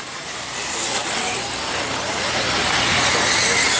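1/8-scale electric RC off-road buggies racing on a dirt track: the whine of their electric motors and drivetrains mixed with the noise of tyres on dirt, growing steadily louder.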